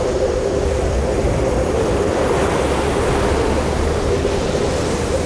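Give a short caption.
Steady rushing wind and ocean surf, with a constant hum running underneath.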